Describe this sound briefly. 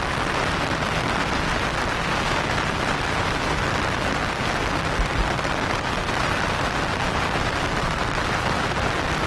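Heavy monsoon rain falling steadily: a dense, even hiss of rain on the ground and water, unbroken throughout.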